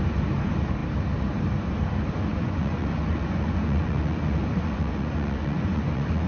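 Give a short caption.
Steady in-flight aircraft noise at cruise altitude: a constant low-pitched drone of engines and airflow that does not change in level or pitch.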